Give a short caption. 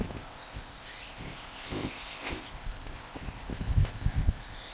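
Radio-controlled 1/10-scale short-course 4x4 trucks racing on a dirt track, their motors and tyres mixed with voices on the drivers' stand.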